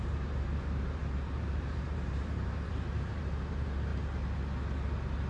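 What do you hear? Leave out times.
Steady low hum and hiss throughout, with a few light clicks from small tools and drone parts being handled.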